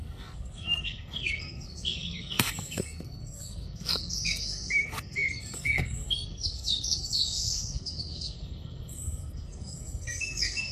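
Small birds chirping and trilling over and over, with a steady low rumble beneath and a few sharp knocks. The sound cuts out suddenly near the end.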